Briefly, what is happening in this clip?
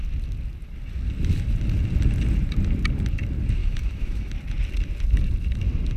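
Wind rushing over an action camera's microphone during a snowboard run, with the hiss and scrape of the board sliding through snow.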